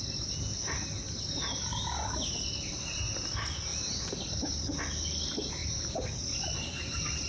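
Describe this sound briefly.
Steady high-pitched insect chorus, pulsing evenly throughout, with scattered short bird chirps.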